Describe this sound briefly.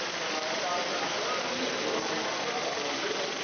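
Heavy rain pouring onto a waterlogged road, a constant dense hiss, with indistinct voices talking underneath.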